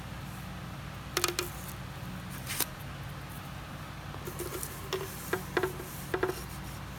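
Scattered small clicks and taps from a fishing hook and line being handled on paper, over a steady low hum.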